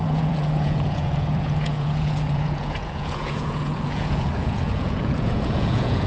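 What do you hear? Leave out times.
Steady wind and water noise by the sea.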